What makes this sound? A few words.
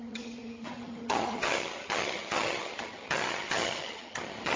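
hammer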